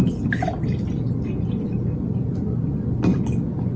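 Carbonated soda poured from a plastic bottle into a drinking glass as the glass fills, with a sharp knock about three seconds in.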